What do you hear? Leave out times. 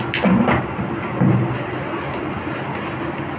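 A kitchen knife cutting through soft steamed khaman dhokla in a steel steamer plate, its blade knocking and scraping against the steel as each cut is made. A handful of dull knocks.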